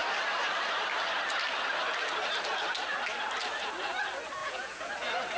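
Audience laughing, with scattered clapping, dying down near the end.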